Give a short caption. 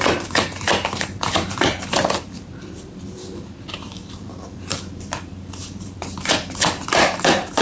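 A tarot deck being shuffled by hand.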